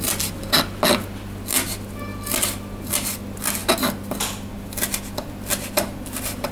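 A series of small, irregularly spaced clicks and taps over a steady low hum, with a brief faint ring after one of them about two seconds in.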